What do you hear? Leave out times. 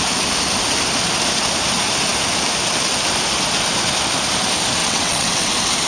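Garden waterfall running into a pond.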